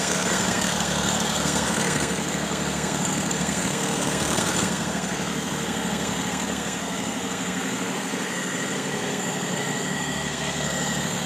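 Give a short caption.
Kirloskar XL90 diesel engine driving a 125 kVA generator alternator, running steadily with a constant high whine over its hum.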